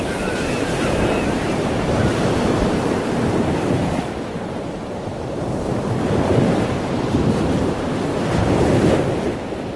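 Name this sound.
ocean waves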